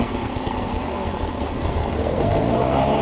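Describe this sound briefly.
A dirt bike idling steadily close by while another dirt bike ahead revs in short throttle blips, its rear wheel spinning and digging in deep mud.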